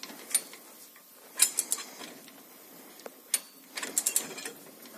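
Ratchet tensioner on a greenhouse post being worked with a long lever bar to pull the plastic film tight, its mechanism clicking and clattering in short runs several times.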